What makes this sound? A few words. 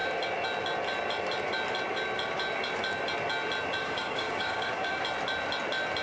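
model train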